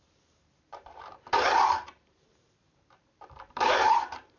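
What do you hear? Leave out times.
Triangular saw file being pushed across the steel teeth of a crosscut hand saw.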